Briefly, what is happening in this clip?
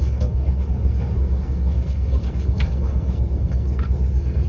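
Steady low rumble, with scattered small clicks and knocks as a plastic bait bucket and tray are handled.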